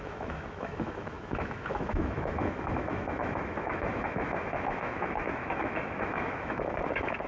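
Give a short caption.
Horse galloping.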